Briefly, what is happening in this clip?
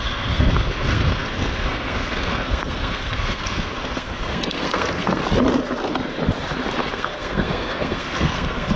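Wind rushing over the camera microphone as an electric mountain bike rolls fast along a dirt singletrack, with tyre noise on the dirt and scattered knocks and rattles from the bike over bumps.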